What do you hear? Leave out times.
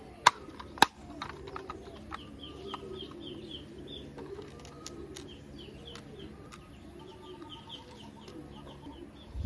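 Pigeons cooing over and over, with small birds chirping, while plastic toy car parts click and snap as they are handled and fitted together.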